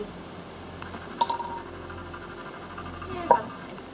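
Two sharp plastic clicks with a brief ringing tail, about two seconds apart, the second louder, from an injection pen being handled and its needle fitted.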